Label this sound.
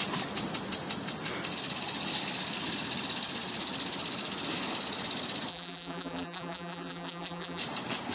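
sprinkler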